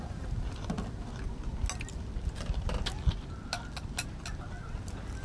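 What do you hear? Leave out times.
Tableware clinking at a meal table: scattered short clicks of chopsticks, spoons and bowls, over faint background chatter.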